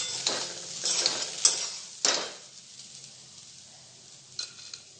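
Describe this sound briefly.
A metal spatula scrapes and knocks against a metal wok while cooked onion-and-papad shaak is scooped out into a serving bowl.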